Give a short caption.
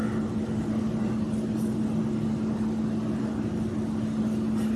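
A steady low hum with a strong even tone, over which come a few faint, brief scratches of a marker pen drawing on cardstock.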